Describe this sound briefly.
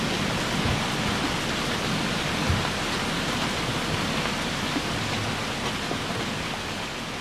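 Steady rain falling on leaves and standing water.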